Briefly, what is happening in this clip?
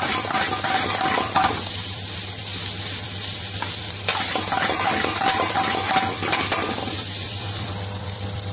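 Minced meat frying and sizzling in a frying pan as it is stirred and tossed.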